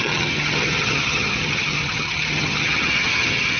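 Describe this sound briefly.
Diesel engines of a Sonalika tractor and a JCB backhoe loader running together under load as the backhoe pushes the loaded tractor and trolley, with a steady high whine over the engine note.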